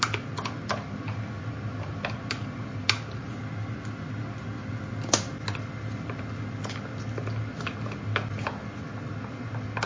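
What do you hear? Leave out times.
Metal spoon and wooden chopsticks clicking and tapping against a plastic container as bean sprouts are seasoned and tossed: irregular light clicks over a steady low hum.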